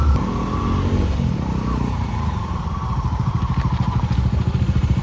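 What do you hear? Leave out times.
Motorcycle engine running under way.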